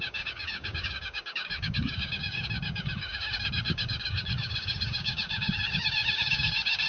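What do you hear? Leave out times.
Dense chorus of wild animals calling in rapid, repeated pulses.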